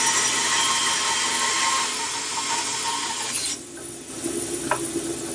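Grizzly G0555XH 14-inch bandsaw resawing a 10½-inch-wide block of ash: the steady hiss of the blade cutting through the wood stops suddenly about three and a half seconds in as the blade leaves the cut. The saw then runs on freely with a lower hum.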